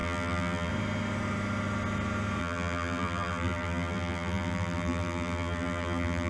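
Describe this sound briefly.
Challenger ultralight's engine running at a steady, unchanging speed, heard from the open cockpit.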